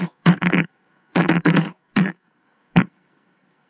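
Typing on a computer keyboard: quick runs of keystrokes in the first two seconds, then single key presses about a second apart.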